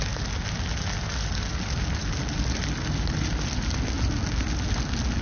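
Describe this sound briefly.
Wood fire crackling in a metal brazier under a griddle pan of fried rice: a steady low rumble and hiss with scattered small crackles.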